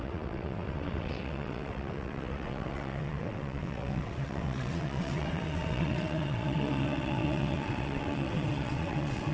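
Electric suburban passenger train running past the platform: a steady rumble, with a pitched whine coming in about halfway as the sound grows a little louder.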